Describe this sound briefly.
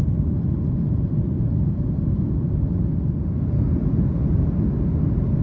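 Steady roar inside the cabin of a Boeing 737-900ER climbing after takeoff: its CFM56-7B engines and the rushing air, heard from a window seat behind the wing.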